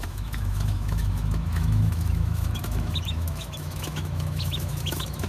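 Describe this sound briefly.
Ducklings peeping in short, high calls scattered throughout as they feed, with light clicking of bills pecking feed off the bottom of an aluminium bowl.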